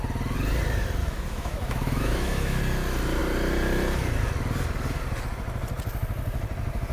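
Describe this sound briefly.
Honda CRF250L's single-cylinder four-stroke engine revving up and falling back again and again as the dual-sport bike is ridden slowly through mud.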